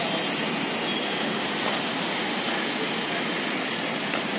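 Steady, even hiss of outdoor background noise, with a couple of faint clicks near the end.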